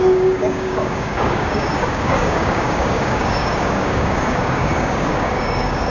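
Harz narrow-gauge steam train: a whistle note ends within the first second, then a steady, loud rushing noise takes over.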